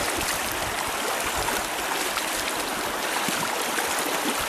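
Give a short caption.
River water rushing steadily over a shallow riffle, a loud, even rush of moving water.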